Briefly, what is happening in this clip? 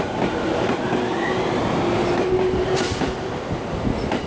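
E231/E233-series electric train pulling away and passing close by.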